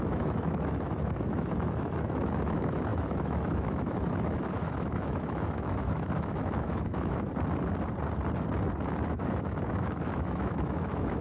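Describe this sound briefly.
Steady wind rushing over the microphone mixed with the road noise of a moving vehicle: a loud, even rumble and hiss with no distinct knocks or tones.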